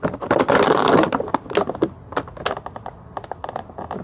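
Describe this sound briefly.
Plastic action-figure packaging being crinkled, pulled and torn by hand, an irregular run of crackles and clicks.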